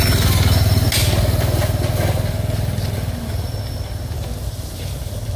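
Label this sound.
vehicle engine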